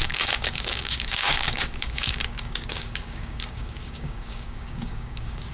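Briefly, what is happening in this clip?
Foil trading-card pack (Contenders basketball) being torn open by gloved hands.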